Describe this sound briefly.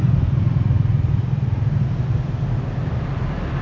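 A vehicle engine running close by.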